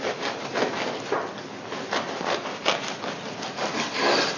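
A knife sawing back and forth through a filled focaccia on a wooden cutting board, in a quick run of short strokes, about two or three a second.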